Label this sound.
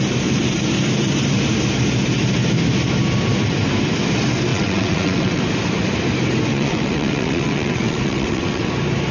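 locomotive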